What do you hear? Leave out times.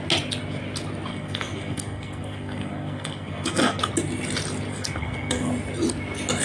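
A metal fork clinking and scraping against a plate as noodles are picked up and eaten: irregular sharp clicks.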